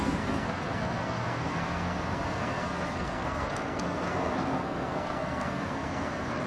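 Road traffic running past on the street, with wind noise on the microphone.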